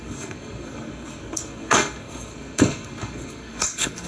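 Handling of a small cardboard trading-card box: three sharp clicks or taps about a second apart, the first the loudest, with fainter ticks between.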